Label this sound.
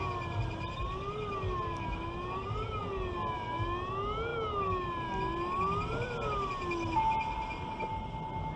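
siren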